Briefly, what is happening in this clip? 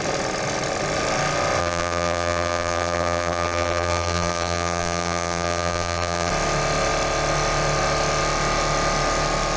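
Small single-cylinder brass model steam engine running fast, a steady mechanical whirr over a steady hiss.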